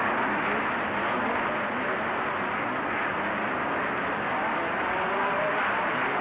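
Several Formula 5000 race cars' V8 engines running together on the grid, a steady dense engine noise with faint pitches wavering up and down.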